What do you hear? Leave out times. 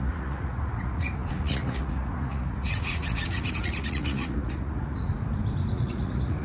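OneUp composite flat pedal squeaking in short, high chirps as it is spun by hand on its spindle. The pedal is defective, squeaking after under two miles of riding.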